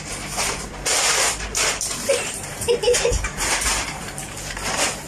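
A child's breathy, stifled giggling: a run of short airy puffs of breath with a few faint voiced squeaks.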